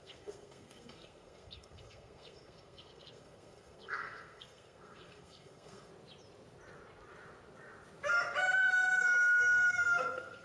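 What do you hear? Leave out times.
Crows calling in repeated short bouts of harsh caws.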